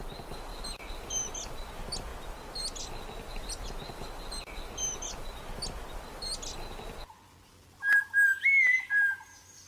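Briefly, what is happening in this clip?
Three birds' calls in succession. First, Morrison's fulvettas giving busy high chattering calls. Next, a Taiwan fulvetta's thin, high, upward-flicking notes, repeated over a steady hiss.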